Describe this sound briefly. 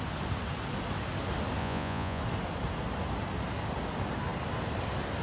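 Ocean surf breaking over rocks and washing up the shore in a steady rush, with wind on the microphone.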